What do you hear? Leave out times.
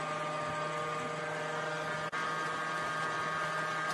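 A T-72-family tank's carousel autoloader running on the load command.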